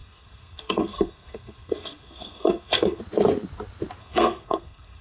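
Handling noise on the plastic body and attachments of a Dirt Devil upright vacuum cleaner, which is switched off: a string of irregular plastic clicks and knocks with some rustling, the loudest near the end.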